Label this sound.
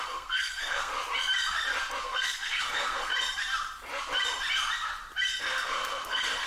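animal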